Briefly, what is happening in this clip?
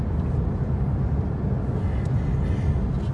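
Steady low road and engine rumble heard inside the cabin of a moving car.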